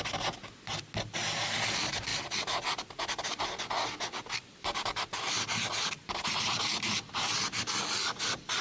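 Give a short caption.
Pencil writing rapidly on paper, shorthand-style: quiet, continuous scratching strokes broken by many brief pauses as the pencil lifts.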